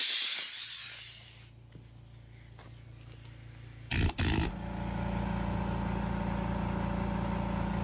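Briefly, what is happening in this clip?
Husky 4.6-gallon, 1 HP air compressor and blow gun.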